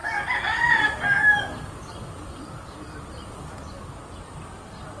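A rooster crows once, a call about a second and a half long that ends on a held higher note.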